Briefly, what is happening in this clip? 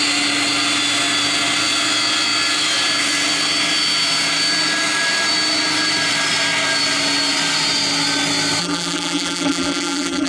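Airbus A300-600F's jet engines running at taxi power.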